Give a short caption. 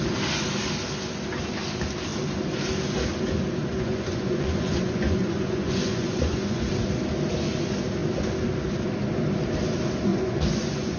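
Shrimp and cucumber sizzling in a stainless steel wok over a steady low hum.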